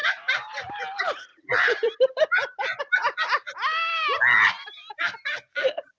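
Two women laughing hard while roaring like lions with their tongues out: quick bursts of laughter broken by loud roaring cries, the longest an arched drawn-out cry about four seconds in.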